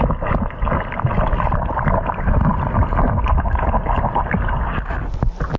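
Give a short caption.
Muffled underwater sound of river current rushing past a submerged camera, with frequent clicks and knocks of gravel and rock being moved on the bedrock.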